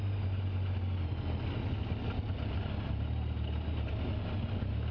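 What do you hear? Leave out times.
Quad (ATV) engine running at slow trail speed close up, its pitch rising and falling a little as the throttle changes.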